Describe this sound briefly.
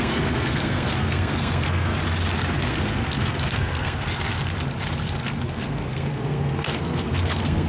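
A plastic courier mailer being torn and crinkled open by hand, with scattered sharp crackles and rips.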